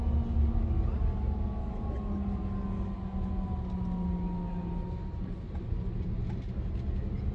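Steady low rumble of a moving vehicle, with a faint whine that slowly drops in pitch through the middle.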